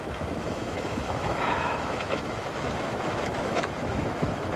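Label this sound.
wind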